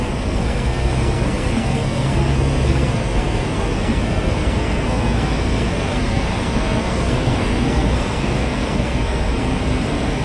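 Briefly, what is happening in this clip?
Steady outdoor ambience: an even rushing hiss with a low rumble underneath and no distinct events.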